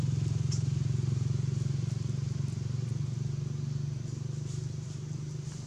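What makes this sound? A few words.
vehicle engine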